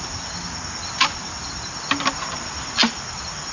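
Sharp plastic clicks and knocks as the plastic blower tube is pushed onto the nozzle of a SnapFresh 20V cordless leaf blower: four or five separate clicks spread about a second apart. The tube has not yet latched, because it is not being pushed hard enough.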